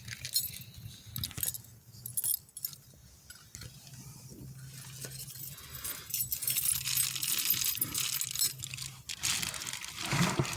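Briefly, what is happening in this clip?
Metallic jingling and clinking with rustling, in three spells.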